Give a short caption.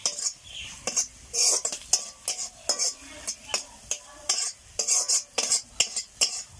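Spatula scraping and stirring onions and green chillies frying in an iron kadai, in quick, irregular strokes with a light sizzle underneath.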